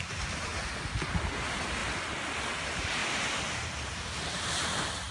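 Small ocean waves breaking and washing up on a sandy beach, a steady surf hiss that swells twice, with gusts of wind rumbling on the microphone.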